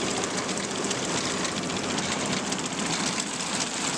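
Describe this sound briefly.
Combine running with its Drago corn head engaged: a steady machine hum with a dense rattle of chains and drives.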